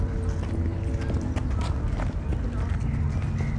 bells from two churches at reuterplatz, early summer evening.